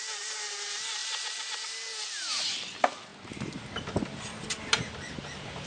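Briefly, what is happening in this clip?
Angle grinder with a sanding disc running against a wooden knife handle, its motor whine wavering in pitch as it is pressed into the wood.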